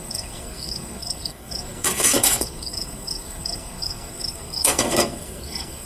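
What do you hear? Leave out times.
Insects chirping without a break: a high, rapid, evenly pulsing trill over a steady high buzz. About a dozen sharp clicks and knocks break in at irregular intervals.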